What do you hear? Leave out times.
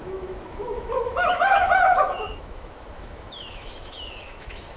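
Forest ambience full of bird calls.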